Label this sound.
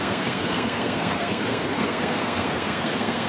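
stream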